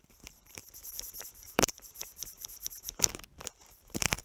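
Handling noise from fishing gear on a float tube: irregular close clicks and knocks, three of them louder, over a steady high hiss.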